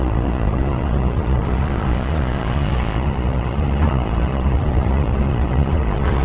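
Heavy demolition equipment's engine running steadily, a low rumble with no distinct impacts.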